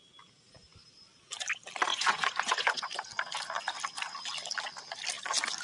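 Water splashing and sloshing in a plastic basin as a muddy toy car is scrubbed by hand. It starts about one and a half seconds in, after a quiet start, and goes on as a dense, irregular splashing.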